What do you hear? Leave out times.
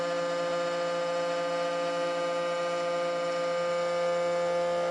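CNC-retrofitted drill-mill milling a metal plate with an end mill: a steady machine whine of several held tones from the spindle and axis drives. The pitches step to new values as the feed changes.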